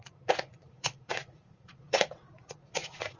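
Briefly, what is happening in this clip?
A spoon clinking and scraping as chopped salad is spooned from a bowl onto a metal serving tray: a string of irregular sharp clicks and clinks.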